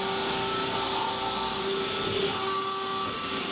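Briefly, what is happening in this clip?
Hydraulic power unit of a 1999 Strippit LVD 165-ton CNC press brake running with a steady hum and whine.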